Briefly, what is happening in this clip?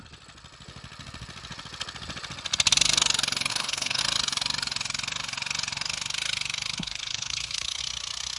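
Coleman BT200X minibike's small single-cylinder engine revving as it rides through snow.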